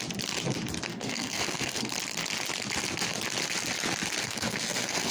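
Plastic packaging crinkling and rustling as it is handled, a continuous run of small crackles.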